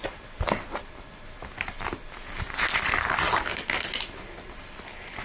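Paper pages of a picture book rustling and crinkling as the book is handled and a page is turned, with a few light taps early on and a longer run of paper noise about halfway through.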